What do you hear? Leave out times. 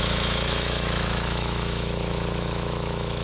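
A 7 hp mini power tiller's small single-cylinder engine running steadily under load as its rotary tines churn through soil.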